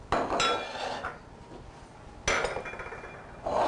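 Dishes clinking and knocking on a countertop as a glass salad bowl and a plate are handled and set down. There are three sharp clatters with a short ring: one about a third of a second in, one midway and one near the end.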